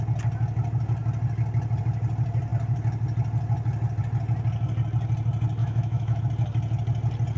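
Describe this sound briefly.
Ferry boat's engine running steadily with a low, fast, even throb, heard from aboard the boat.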